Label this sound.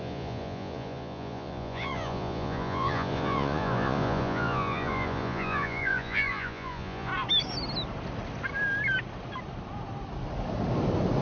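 ocean waves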